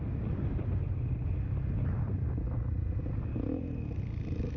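Honda CRF250L dual-sport motorcycle's single-cylinder four-stroke engine running steadily while the bike is ridden along a dirt track.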